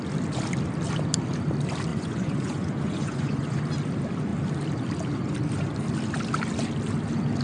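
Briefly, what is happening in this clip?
River water lapping at the bank with wind on the microphone, a steady wash of noise.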